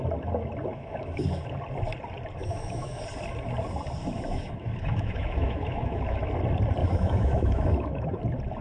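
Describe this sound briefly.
Scuba regulators heard underwater: a short hiss as a breath is drawn through a regulator, and a muffled low rumble of exhaled bubbles.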